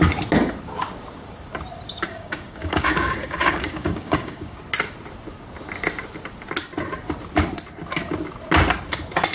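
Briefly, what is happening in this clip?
Intermittent clicks and clinks of small metal parts as a flange nut and thin cutting disc are unscrewed and taken off a mandrel arbor held in a drill chuck, with a couple of louder knocks.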